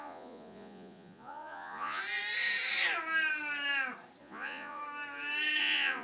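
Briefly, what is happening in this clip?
Domestic cats caterwauling in a standoff: long, wavering yowls, three in a row with short breaks between them.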